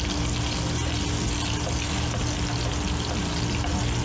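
Hot lard sizzling steadily in an enameled Dutch oven as a wooden spoon stirs it, with a few light clicks of the spoon against the pot near the end.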